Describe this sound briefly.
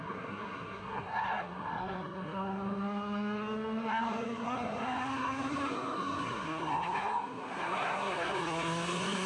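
Ford Focus RS Mk1's turbocharged four-cylinder engine revving hard, its pitch repeatedly climbing and dropping through gear changes and corners, with tyres squealing at times.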